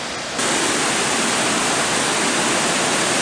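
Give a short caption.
Hidden Falls, a waterfall cascading down a rock face, making a loud, steady rush of falling water.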